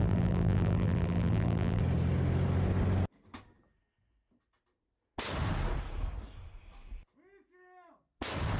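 A 2S9 Nona-S 120 mm self-propelled gun's engine running steadily for about three and a half seconds. Then the gun fires twice, about three seconds apart, each a sudden loud blast that fades away.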